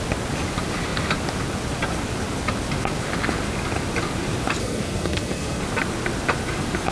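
Sailing dinghy under way, heard from on board: a steady hiss of wind and water with many light clicks and taps from the hull and rigging, and two sharp knocks, one about two and a half seconds in and one near the end.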